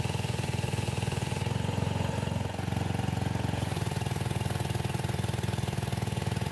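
Briggs & Stratton 190cc single-cylinder pressure washer engine running steadily at a fast idle, its firing pulses even, with a slight dip about two and a half seconds in.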